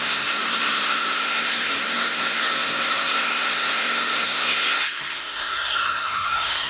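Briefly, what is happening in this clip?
Corded handheld circular saw starting with a rising whine and running steadily, cutting wood, its pitch sagging briefly under load.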